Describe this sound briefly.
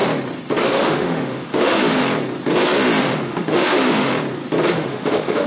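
Yamaha Jupiter drag bike's bored-out 200cc carburetted four-stroke engine revved hard again and again through a new racing exhaust. It is loud, rising and falling back between throttle blips.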